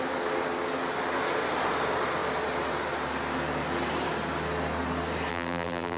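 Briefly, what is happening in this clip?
Search-and-rescue helicopter hovering low over the sea.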